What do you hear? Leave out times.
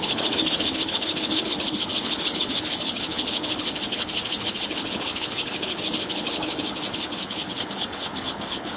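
Wind-up toy fish running in a sink: a click as it is let go.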